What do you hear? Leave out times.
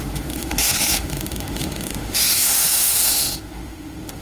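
Clicking and rattling of a plastic toy boat's parts as its motor and propeller unit is fitted and worked by hand.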